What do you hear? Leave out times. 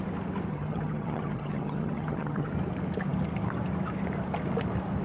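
A steady low hum with water lapping and splashing in many small scattered clicks at the harbour edge.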